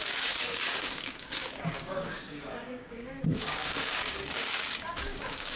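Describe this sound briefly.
Trading-card pack wrappers of 2022-23 Panini Revolution basketball crinkling as they are torn open.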